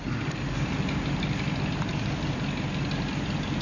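The V8 of a 1979 Lincoln Continental Mark V running in slow traffic, a steady low exhaust rumble through a badly worn-out muffler.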